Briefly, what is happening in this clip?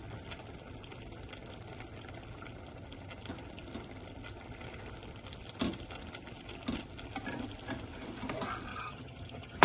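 Butter frying quietly under a grilled cheese sandwich in a nonstick frying pan.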